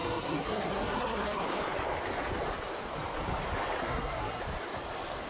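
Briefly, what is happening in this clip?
Sea waves washing against a boulder shore, with wind buffeting the microphone in low gusts.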